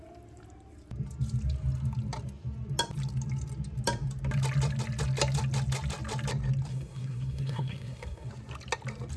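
Running water with scattered clinks and knocks, starting suddenly about a second in and cutting off shortly before the end.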